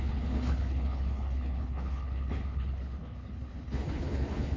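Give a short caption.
Diesel locomotive running under power with a heavy, steady low rumble.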